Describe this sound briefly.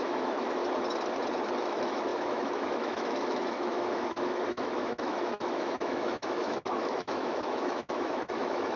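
Steady cab noise of a semi-truck driving at highway speed, road and engine drone with a faint steady hum.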